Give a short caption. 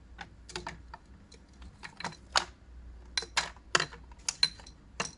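Plastic and glass skincare bottles and jars being picked up and set down among others on a shelf: irregular light clicks and knocks.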